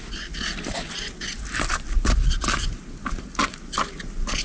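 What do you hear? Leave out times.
Raw potatoes being peeled with hand peelers and sliced into sticks with a knife: a long run of short, crisp scrapes and cuts through the firm potato flesh, with the odd clink against a steel bowl.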